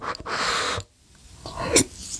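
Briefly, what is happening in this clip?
Close-miked eating of spicy beef rib soup: slurping broth from a metal bowl and spoon, wet chewing, and small clicks of spoon and bowl.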